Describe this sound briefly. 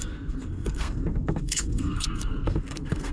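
Footsteps on dirt and gravel: irregular short scuffs and clicks over a steady low rumble on the microphone.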